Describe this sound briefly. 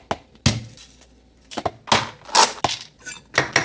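Kitchen knife chopping on a wooden cutting board.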